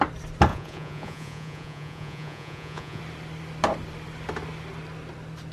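A few knocks and clicks as an RV screen door is pulled shut by its bar handle. The loudest knock comes just under a second in and another about four seconds in, over a steady low hum.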